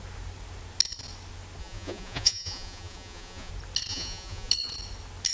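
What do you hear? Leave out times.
Short, bright metallic pings, six in all.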